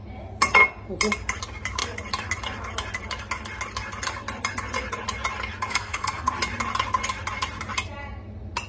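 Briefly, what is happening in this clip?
A spoon stirring quickly in small drinking glasses and a ceramic mug, clinking continuously against the sides with a light ringing, broken by short pauses as it moves from cup to cup.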